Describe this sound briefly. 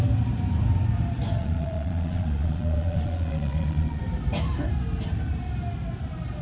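Seoul Subway Line 4 train heard from inside the car: over the rumble of wheels on track, the motors' whine falls steadily in pitch as the train slows into a station.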